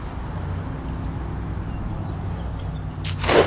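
A cast net's weighted edge slapping down onto the water near the end: one brief, loud splash. A low, steady rumble sits underneath throughout.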